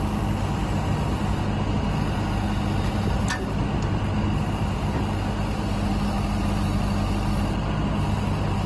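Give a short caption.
Diesel engine of a John Deere 310SJ loader backhoe running steadily while the backhoe boom and bucket are worked hydraulically.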